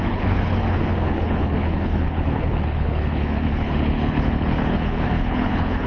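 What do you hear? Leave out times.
Motorcycle engine heard on board, its pitch rising and falling again and again as it accelerates and eases off.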